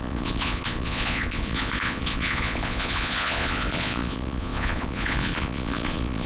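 Cardboard and paper sheets being handled and unfolded: quiet rustling and crinkling with scattered light taps, a louder rustle about three and a half seconds in.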